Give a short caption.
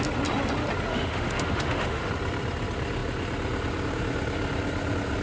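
Sany SY75C excavator's diesel engine idling steadily.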